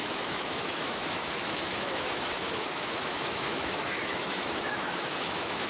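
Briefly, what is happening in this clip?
Steady, even rainfall.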